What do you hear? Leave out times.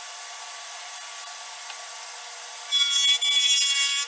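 Table saw fitted with a dado stack running steadily, cutting dado grooves in plywood panels. There are several loud cutting passes.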